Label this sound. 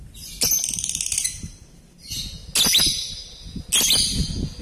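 lovebird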